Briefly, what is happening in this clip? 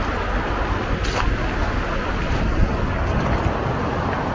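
Steady city street traffic noise from passing vehicles.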